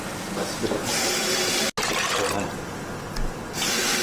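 Liquid pouring or running in two short spells, the first about a second in and the second near four seconds, with a brief break between them.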